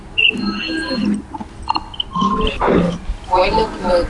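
Voices talking in short bits over a video call, with a sharp click about two seconds in.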